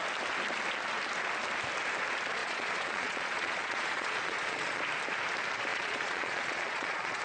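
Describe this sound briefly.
Audience in a large hall applauding steadily, a sustained dense clapping after a speaker thanks them.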